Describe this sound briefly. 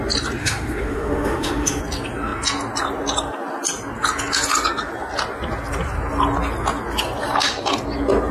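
Close-miked chewing and wet mouth sounds of a person eating rice and curry by hand: irregular sharp clicks and smacks, with her fingers mixing rice on the plate between mouthfuls.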